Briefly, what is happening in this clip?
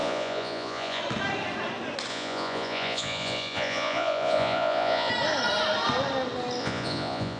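Voices of spectators and players in a gymnasium during a basketball game, with a basketball bouncing on the hardwood court, all echoing in the large hall.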